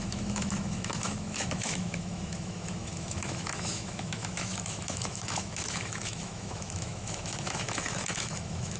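Plastic seasoning packet crinkling and crackling as it is torn open and handled by hand, in scattered sharp clicks that bunch up about a second in and again near the end.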